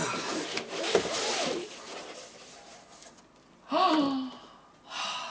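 Cardboard box rustling and scraping as a large framed print is pulled out of it. About four seconds in comes a woman's loud gasp of delight, a voiced 'ooh' falling in pitch, then a breathy sigh.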